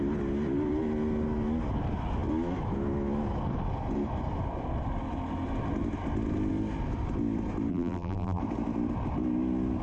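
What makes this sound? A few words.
dirt bike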